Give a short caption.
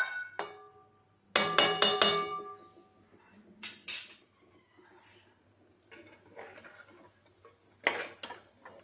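A metal slotted spoon and ladle clanking and scraping against metal cooking pots while food is stirred and lifted: irregular clusters of sharp clinks.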